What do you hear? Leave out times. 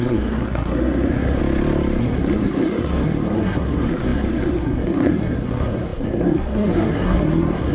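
Single-cylinder enduro dirt bike engine running under way on a rough trail, heard onboard.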